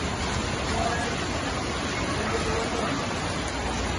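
Heavy rain falling steadily: a constant, even hiss of a downpour.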